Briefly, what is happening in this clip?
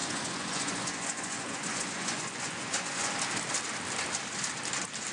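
Refrigerator recycling plant machinery running: a steady, dense crackle of many small clicks and rattles, with a faint low hum that comes and goes.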